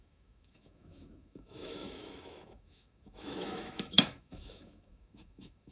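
Pencil scratching on paper as lines are drawn along a ruler: a few short strokes, then two longer ones about one and a half and three and a half seconds in. A sharp click, the loudest sound, comes just after the second long stroke.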